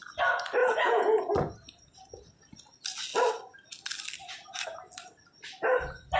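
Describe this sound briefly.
A dog barking repeatedly in short barks, in several bouts with pauses between them.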